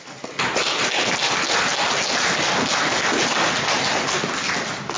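Audience applauding: many hands clapping at once, starting about half a second in and thinning out near the end.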